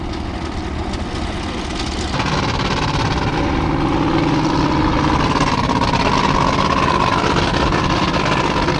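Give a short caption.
Formula Offroad hillclimb car engines revving hard on a steep dirt climb.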